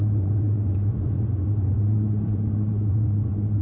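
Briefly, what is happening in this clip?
Dash 8-400's Pratt & Whitney PW150A turboprops spooling up to takeoff power for the takeoff roll.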